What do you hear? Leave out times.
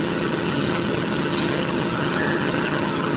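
Aquarium pump humming steadily, with water trickling.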